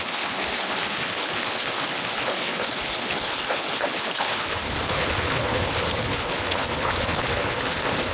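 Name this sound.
woodpecker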